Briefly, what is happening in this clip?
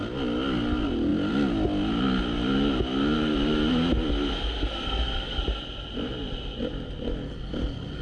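Honda CRF450 motocross bike's four-stroke single-cylinder engine being ridden hard, its revs climbing and falling again and again as the throttle opens and closes.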